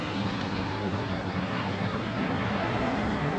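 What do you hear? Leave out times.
Road traffic noise: a car's engine hum and tyre noise on the road, swelling and fading a few times.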